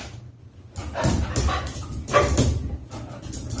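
Dog vocalizing: several short, high calls start about a second in, with quiet before them.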